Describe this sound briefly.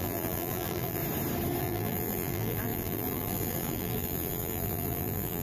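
Electric metro train pulling out of the station and moving away.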